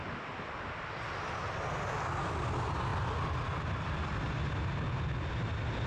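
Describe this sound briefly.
Ryanair Boeing 737-800's CFM56 turbofan engines spooling up to takeoff thrust.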